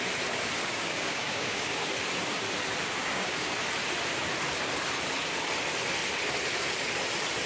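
Steady rush of an artificial waterfall, water pouring down onto rocks and into a pool.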